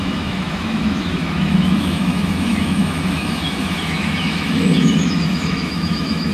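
DB class 648 Alstom Coradia LINT diesel multiple unit running through a curve: a steady low rumble of its underfloor diesel engines and wheels on the rails.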